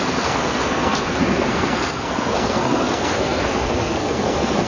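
Steady rush of flowing stream or river water, an even noise without a break.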